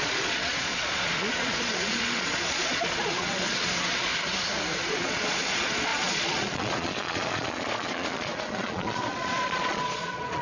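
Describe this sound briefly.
Castillo fireworks burning: a steady hiss of spark fountains, with two long whistles that slowly fall in pitch.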